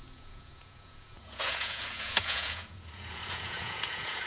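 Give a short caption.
Charcoal fire in a clay bloomery furnace burning under a forced air blast: a steady rushing hiss.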